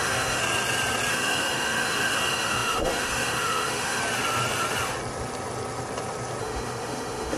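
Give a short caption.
Steady hum and hiss of a pot of pechay cooking on an induction cooktop, stirred with a silicone spatula.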